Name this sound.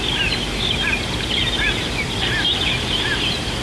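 bird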